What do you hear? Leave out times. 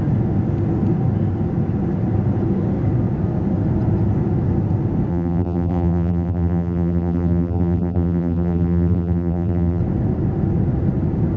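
Steady cabin noise inside a Boeing 777-200ER on approach with the flaps extended: an even, low rumble of its GE90 engines and the airflow past the wing.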